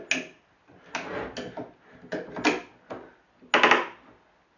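Ratcheting lever on a bar clamp clicking as its red handle is squeezed to tighten the clamp onto glued pine battens. The clicks come in four short runs, the loudest near the end.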